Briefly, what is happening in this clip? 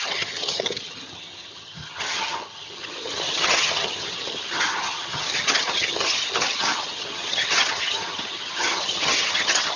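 Matchbox Scorpion battery-powered toy cars running on a laminate floor: small electric motors whirring and plastic wheels rattling along.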